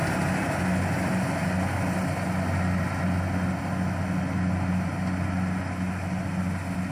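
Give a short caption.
Kubota DC-70 combine harvester's diesel engine and threshing machinery running steadily while it cuts rice, with a constant low engine hum under a broad mechanical rattle.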